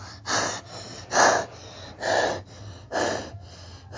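A boy breathing hard into a close microphone: four loud, breathy gasps, about one a second, with no words.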